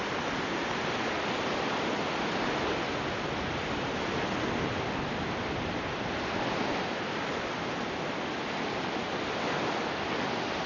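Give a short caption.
Small sea waves breaking and washing in over shoreline rocks.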